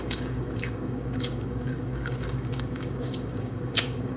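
A person chewing a mouthful of food close to the microphone, with soft, scattered wet mouth clicks, over a steady low hum.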